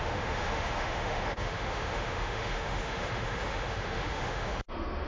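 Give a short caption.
Freight train of hopper cars and boxcars rolling past close by, a steady loud noise of steel wheels running on the rails.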